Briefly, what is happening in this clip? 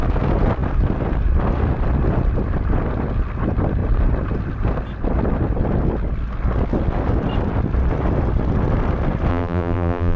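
Wind rushing and buffeting over the microphone of a moving motorcycle.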